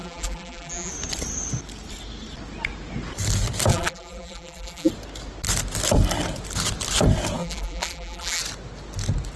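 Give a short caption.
Kitchen knife dicing an onion on a wooden cutting board.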